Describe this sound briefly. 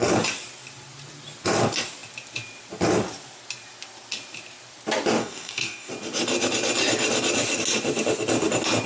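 Hand file rasping on an aluminium TBI throttle body casting, taking off leftover casting flash.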